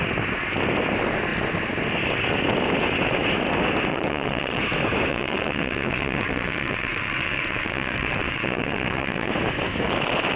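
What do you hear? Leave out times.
Wind rushing and buffeting on the microphone on the open deck of the ferry Ulysses, over the steady rushing noise of the ship's funnel and machinery.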